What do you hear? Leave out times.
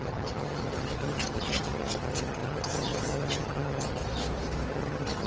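Scissors snipping and sliding through folded newspaper, with light paper rustling, as many short crisp ticks over a steady low background hum.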